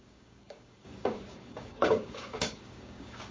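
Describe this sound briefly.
A kitchen knife knocking and scraping against a plastic tub and a stainless steel mixing bowl as cilantro puree is scraped out: scattered sharp knocks.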